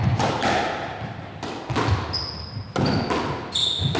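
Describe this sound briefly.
Squash rally.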